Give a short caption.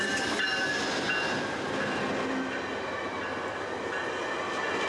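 VIA Rail passenger train led by a GE P42DC diesel locomotive approaching and passing close by. Thin steady high tones carry while it is still distant.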